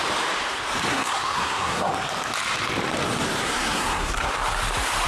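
Ice hockey skates scraping and carving on rink ice, with sharp clicks of sticks and puck hitting. A low rumble joins about three and a half seconds in as the skater picks up speed.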